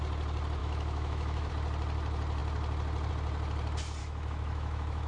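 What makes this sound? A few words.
diesel engine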